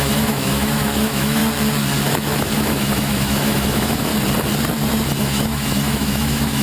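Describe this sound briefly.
Helimax Form 500 quadcopter's electric motors and propellers humming steadily in flight, heard close up from the camera on its frame.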